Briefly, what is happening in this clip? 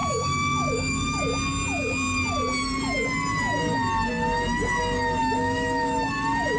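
Fire engine sirens on an emergency run.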